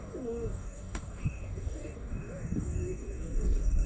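Domestic pigeons cooing, with repeated wavering calls that overlap one another. A single click is heard about a second in.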